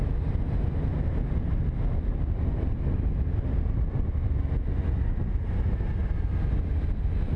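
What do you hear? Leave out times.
Cruiser motorcycle engine running at road speed, with wind rushing over the microphone.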